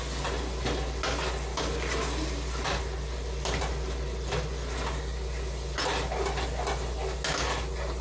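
A cooking utensil knocking and scraping against a stainless steel pot during stirring, in irregular sharp clicks about once a second, over a steady low hum.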